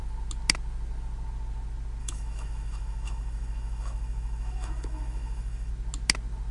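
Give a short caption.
Computer mouse clicking while paging through a document: a handful of sharp clicks, some in quick pairs, over a steady low electrical hum.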